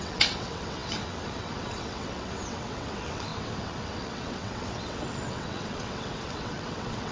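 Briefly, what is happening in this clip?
Steady outdoor background hiss with a few faint, high bird chirps.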